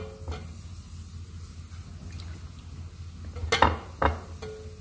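Hands pressing and turning a chicken fillet in a bowl of dry flour for a double coating, a soft rustling with a few sharp knocks against the bowl a little under four seconds in, the loudest sounds. A steady low hum runs underneath.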